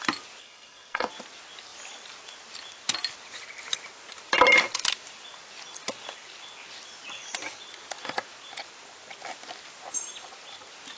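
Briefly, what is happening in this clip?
A large knife chopping and cutting through a whole raw chicken on a wooden board.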